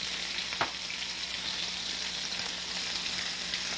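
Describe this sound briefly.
Sliced peppers and scallions sizzling steadily in hot oil in a skillet over medium-high heat.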